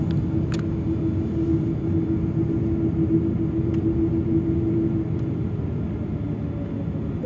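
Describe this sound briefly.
Cabin noise of a Boeing 777-200 taxiing: the steady rumble of the jet engines at taxi power and the aircraft rolling on the taxiway.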